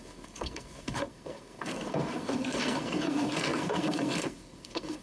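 Electric sewing machine stitching at low speed for about two and a half seconds, starting about one and a half seconds in, after a few light clicks: a short backstitch to lock the end of a hem seam.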